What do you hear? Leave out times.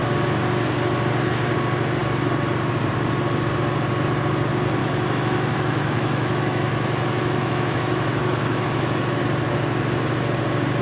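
Cedarapids asphalt paver's diesel engine running steadily as a dump truck tips blacktop into its hopper, a constant engine hum.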